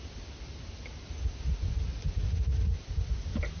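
Male and female spade-terminal connectors on a light's wires being pushed together by hand: a few faint clicks over a low rumble of handling noise from about one and a half seconds in.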